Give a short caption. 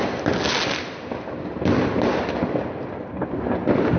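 New Year's Eve fireworks.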